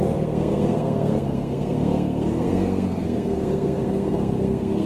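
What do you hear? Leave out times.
ATV engines running under load through deep mud and water, the nearest one's revs rising and falling with the throttle, with mud and water splashing around the wheels.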